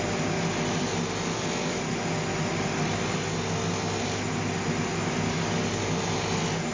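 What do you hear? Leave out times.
Rotary sandpaper wheel of a shoe-finishing machine sanding the grain surface off a leather outsole.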